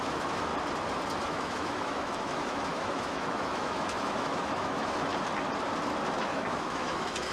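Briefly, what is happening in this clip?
Steady road noise inside a motorhome's cabin at highway speed: an even rush of tyres and engine with no change in level.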